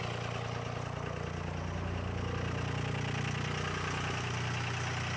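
5.9 L 24-valve Cummins diesel running steadily on its cold-weather three-cylinder high idle, a warm-up mode.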